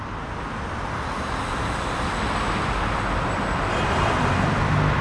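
City street traffic, fading in and growing steadily louder, with a car's low engine rumble building near the end.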